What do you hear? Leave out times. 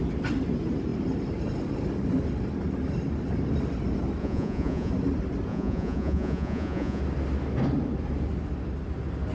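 Diesel freight train passing slowly.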